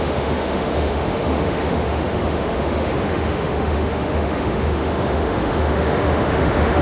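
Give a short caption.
Surf breaking on a sandy beach.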